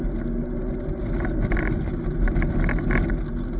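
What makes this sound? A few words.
truck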